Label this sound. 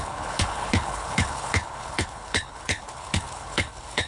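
hammer on anvil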